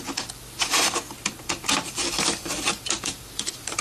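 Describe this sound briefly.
Plastic compact cassettes and their clear plastic cases handled by hand over a cardboard box: irregular clicks, clacks and rubbing, in scattered clusters throughout.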